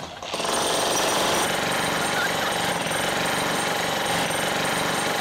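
Electric demolition hammer (jackhammer) breaking up concrete paving. It starts about half a second in and then hammers rapidly and steadily.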